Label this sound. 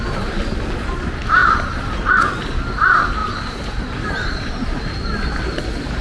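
crow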